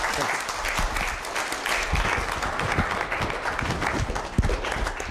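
Audience applauding: a dense patter of many hands clapping, tapering off near the end.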